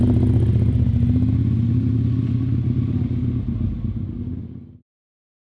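Motorcycle engine running at a steady pitch, easing off in level over the last couple of seconds before cutting off abruptly about five seconds in.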